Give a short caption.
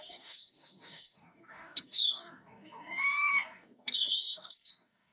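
Infant long-tailed macaque crying in distress.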